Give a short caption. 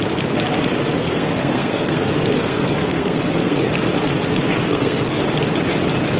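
Heavy rain falling steadily on puddled ground, an even hiss.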